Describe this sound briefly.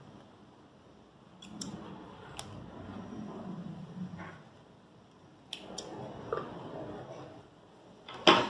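Domestic electric sewing machine stitching in two runs.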